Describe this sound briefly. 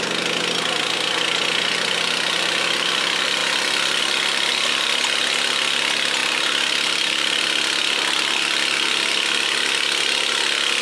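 Garden pulling tractor engines running loud and steady.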